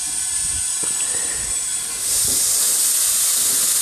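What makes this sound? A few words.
tyre valve air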